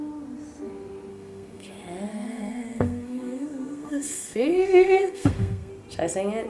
"The Mothership" 951 15th Street, Boulder, CO - Anthem Dab
Listening to the national anthem while smoking hash oil.
Boulder, CO, USA, 3 February 2013